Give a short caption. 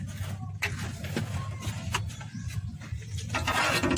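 Metal hand tools clinking and clattering in irregular clanks, with a few longer scraping rattles, over a steady low hum.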